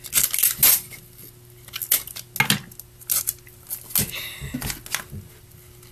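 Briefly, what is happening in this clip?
Paper and sticky tape being handled and torn: a string of irregular rips, crinkles and clicks.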